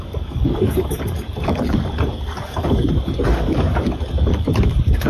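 Choppy water slapping against the hull of a small open fishing boat, with scattered knocks and rustles on board.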